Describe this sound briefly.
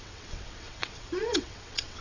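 Eating sounds: wooden chopsticks clicking against a plastic container of tteokbokki and chewing, with a handful of sharp ticks spread through.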